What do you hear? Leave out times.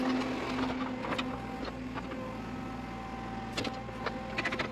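Backhoe loader's diesel engine running under load, heard from inside the cab, with frequent sharp clanks and knocks as the backhoe arm and bucket dig.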